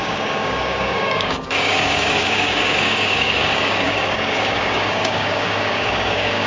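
Metal lathe cutting an aluminium bar: the spindle runs and the cutting tool makes a steady, dense hiss as chips come off. The sound jumps louder about one and a half seconds in and drops off near the end.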